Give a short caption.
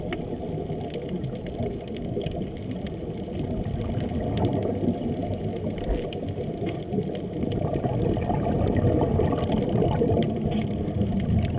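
Muffled underwater sound through a camera's waterproof housing.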